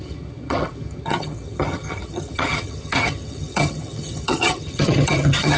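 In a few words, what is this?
frying pan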